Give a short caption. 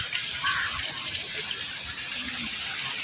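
Water from a small bell-shaped fountain jet falling into a stone basin: a steady splashing rush.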